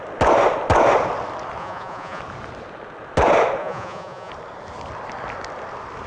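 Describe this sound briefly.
Walther PDP 9mm pistol shots, six in all.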